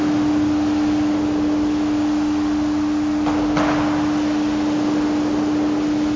Berlin, Schönleinstr. - station cleaning
subway u8 schönleinstr., workers cleaning the station at night.